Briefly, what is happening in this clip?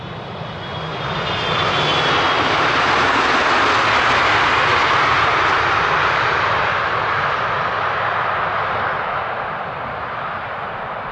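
Boeing 777-300ER's GE90 jet engines: a steady high whine grows louder on the landing approach.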